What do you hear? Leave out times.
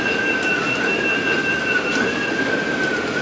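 Heidelberg Speedmaster SM 52 two-colour offset press running at full speed.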